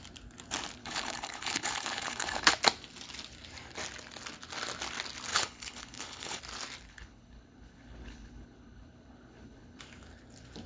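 Plastic bag around a USB cable crinkling as it is handled and unwrapped, a dense crackle for about seven seconds that stops about two-thirds of the way in, followed by a few faint handling clicks.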